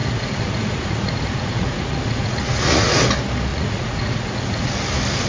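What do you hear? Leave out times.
Suit fabric rustling as it is smoothed and lined up by hand at an industrial sewing machine, over a steady low machine hum.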